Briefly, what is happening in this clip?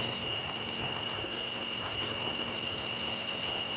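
Steady chorus of night insects, a constant high-pitched trill with no breaks.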